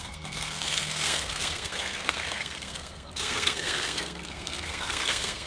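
Aluminium foil crinkling as it is peeled back off a hot roasting pan, in two spells of rustling with a short break about three and a half seconds in.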